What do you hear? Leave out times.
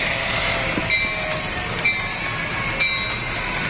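HO-scale model train of bi-level passenger cars rolling along the track with a steady rolling hiss.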